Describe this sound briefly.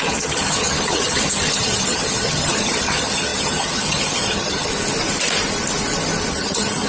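Patti samosas deep-frying in very hot oil in a kadhai: a steady sizzling hiss with scattered crackles and pops.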